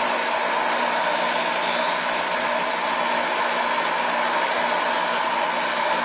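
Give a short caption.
Bench grinder running steadily with a brass wire wheel, polishing an aluminium motorcycle foot peg held against the wheel: an even whir with a constant low motor hum.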